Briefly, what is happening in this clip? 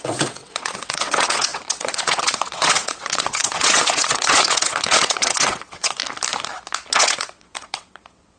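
Crinkly plastic and foil snack packets being handled and torn open, the loudest part being the shiny metallized takoyaki-snack bag. The crinkling comes in long stretches with short pauses.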